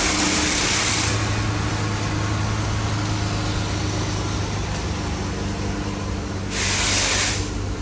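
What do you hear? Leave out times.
Dodge Charger's 3.6-litre Pentastar V6 running at idle, a steady low hum with no lifter tick despite its 211,000 miles.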